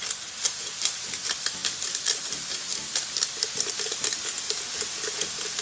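Sliced bell peppers, onion, tomato and thyme sizzling in a little oil and butter in a frying pan, a steady hiss with frequent sharp crackles and pops.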